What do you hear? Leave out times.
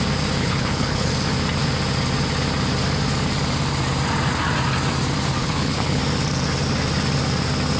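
Engine of a belt-driven drum concrete mixer running steadily.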